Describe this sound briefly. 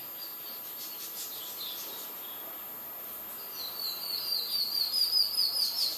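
Purple sunbirds chirping: runs of high, thin, quickly repeated chirps.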